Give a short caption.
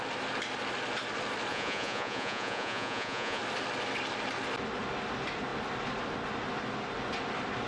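Old stone flour mill running: the long flat drive belt and the millstone spindle's pulley turning fast, with a steady rattling clatter of many small clicks.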